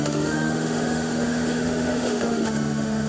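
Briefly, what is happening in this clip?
JCB backhoe loader's diesel engine working under load.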